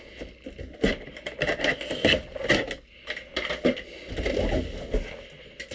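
Large cardboard box being opened by hand: a busy run of knocks, scrapes and rustles of cardboard as the box is worked at and the lid is lifted off.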